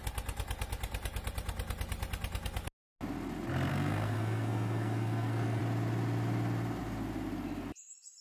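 Tractor engine sounds: a fast, even chugging for about three and a half seconds, then after a brief break a steadier, smoother engine running that drops away about a second before the end.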